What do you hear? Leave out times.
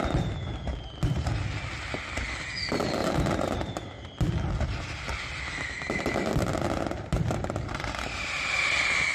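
Pirotecnia del Mediterraneo aerial fireworks going off in a steady stream.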